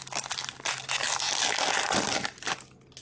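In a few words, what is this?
card pack wrapper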